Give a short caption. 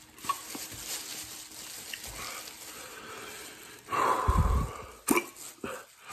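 A man breathing hard while eating fiery-hot chicken wings, with quieter eating noises.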